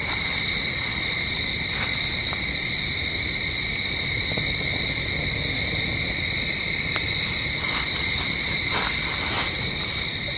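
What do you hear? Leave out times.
Steady chorus of night insects, a constant high shrill at two pitches, with a few brief rustles and knocks now and then.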